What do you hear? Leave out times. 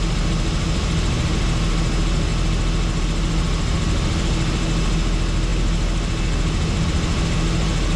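Helicopter in flight: steady, loud rotor and engine noise, a deep drone with a few held tones above it, unchanging throughout.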